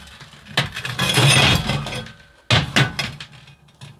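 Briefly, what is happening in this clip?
Wire brush scrubbing slag off freshly laid stick-weld beads on a steel plate.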